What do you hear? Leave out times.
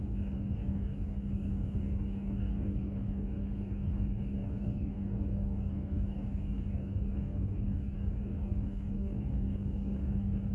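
Container ship's engine and machinery rumbling steadily under way, with a constant low hum.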